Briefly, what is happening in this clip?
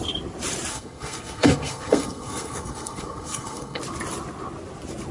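Kitchen knife slicing through carrot and knocking on a wooden cutting board.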